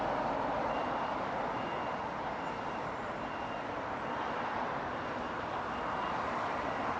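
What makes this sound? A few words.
jet engine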